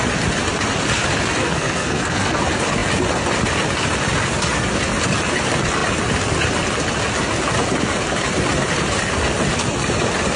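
Heavy thunderstorm downpour pounding steadily: a dense, even rush of many small impacts.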